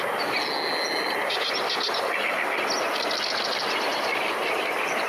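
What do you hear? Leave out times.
Small birds chirping and twittering over a steady background hiss.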